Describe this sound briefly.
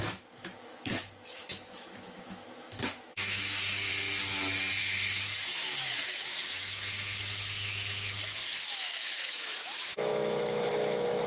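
A few light pencil and handling taps.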